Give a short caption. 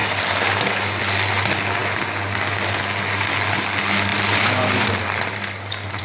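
Sustained high-voltage power arc at a transmission tower conductor: a deep, steady electrical buzz with dense crackling throughout. This is a fault arc between line conductors and the tower.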